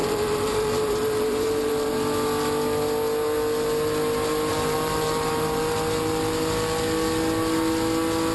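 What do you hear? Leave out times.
1972 Porsche 911 RSR's 2.8-litre air-cooled flat-six running hard at racing speed, heard from inside the cockpit over wind and road noise.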